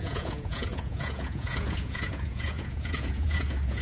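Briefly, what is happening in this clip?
Scale-model Parsell & Weed side-shaft gas engine running, a quick, even clicking beat over a steady low hum.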